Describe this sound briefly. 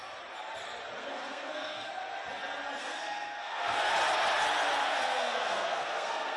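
Crowd in a packed gym cheering.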